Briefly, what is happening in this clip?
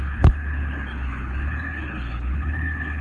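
Distant Dennis Eagle garbage truck's diesel engine running down the street, a steady low rumble.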